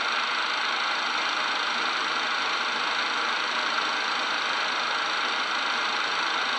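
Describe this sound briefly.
Steady cockpit noise of a Cessna Citation twin-turbofan business jet on approach: a constant rush of airflow with a thin high engine whine, unchanging throughout.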